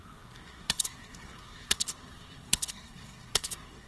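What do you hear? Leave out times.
Close handling of shooting gear.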